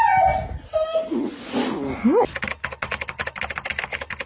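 A very young Siberian husky puppy whimpers and squeals in a few short cries. The first is the loudest and falls in pitch. About two and a half seconds in, a fast run of keyboard-typing clicks takes over, about ten a second.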